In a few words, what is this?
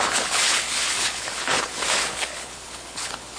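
jacket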